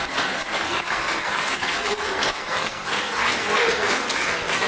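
Banquet audience laughing and clapping: a dense crackle of many hands and voices.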